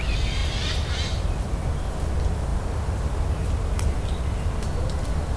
Panovec, Nova Gorica, Slovenija - Tih dan po dežju ob trim stezi v Panovcu
Surprisingly quiet take, some water drops close to the end, birds chirping.
Recorded with H5n + AKG C568 B